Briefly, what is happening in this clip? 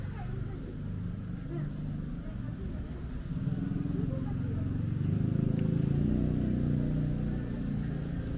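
Street traffic at night: a steady low rumble of car engines and tyres.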